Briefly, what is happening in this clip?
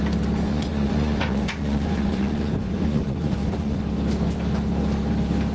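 Fishing boat's engine running steadily with a low hum, with a few sharp knocks on board.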